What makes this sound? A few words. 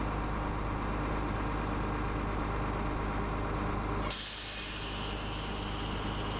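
dump truck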